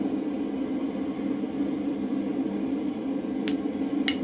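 Steady hum of a gas forge burner running. Over it, hand tools clink sharply on the hot steel bar and anvil: once at the start and twice in quick succession near the end, as a tapered drift is brought to the punched hole.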